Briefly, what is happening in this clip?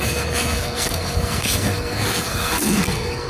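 Foam pool noodles squeaking and rubbing against each other as they are bent and tied together, with short squeaky glides and scattered light knocks.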